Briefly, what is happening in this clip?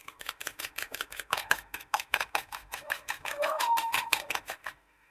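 Fork beating egg and sugar in a ceramic bowl.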